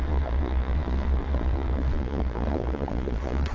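Wind buffeting the microphone on board a moving ferry, a heavy fluctuating rumble, over the steady noise of the ferry under way through the water.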